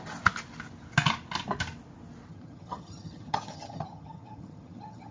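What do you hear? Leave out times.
Plastic kitchen bowls clattering as one is pulled from a cupboard.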